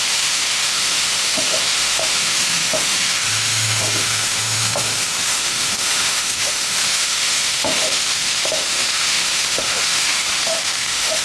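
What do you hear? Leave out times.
Rice vermicelli with long beans frying in a nonstick pan, a steady sizzle, while a wooden spatula stirs and tosses it with many light scrapes and taps against the pan.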